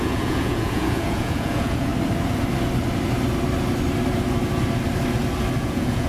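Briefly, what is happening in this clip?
Hamm 3410 padfoot single-drum roller's diesel engine running steadily under load as the roller drives up steel ramps onto a truck bed, a constant drone with a steady whine over it.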